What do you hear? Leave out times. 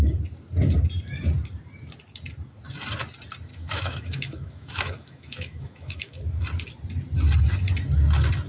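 Budgerigar at a millet spray in a cardboard box: irregular light clicks and scratches throughout, with dull low thumps now and then.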